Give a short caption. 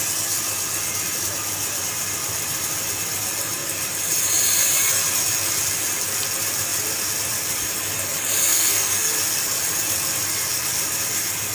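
Band saw running, with a steady hiss and whine, as it cuts strips of wood into small blocks.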